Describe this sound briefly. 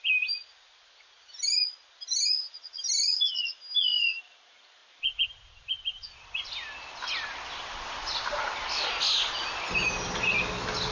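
Small birds chirping and singing in short high calls and trills.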